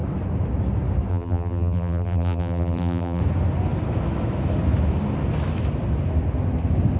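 Steady, loud low rumble of city street traffic, with two brief hisses, about two and a half seconds in and again around five and a half seconds in.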